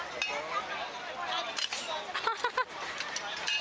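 Children's voices and chatter in a playground, with a few short, sharp sounds between one and a half and two and a half seconds in.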